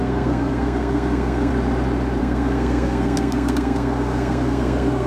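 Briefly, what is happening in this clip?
Summit TX25 compact tractor's diesel engine running steadily while its loader grapple lifts and drags downed pine limbs.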